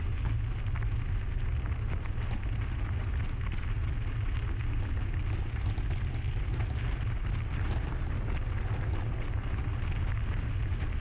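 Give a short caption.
Steady wind rumble on a GoPro's microphone, with the rough hiss of mountain-bike tyres rolling along a trail.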